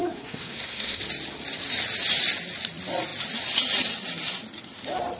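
Dry straw burning in the firebox of a clay oven, crackling and hissing steadily.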